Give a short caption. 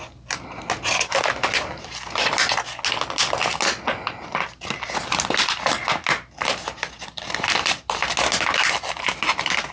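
A paper toolkit pouch being torn open and crinkled by hand: repeated bouts of ripping and crackling rustle, broken by short pauses.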